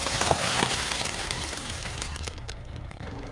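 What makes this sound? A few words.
car tyre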